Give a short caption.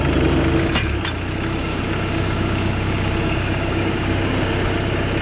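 Homemade tractor's engine running steadily while driving a hydraulic log splitter.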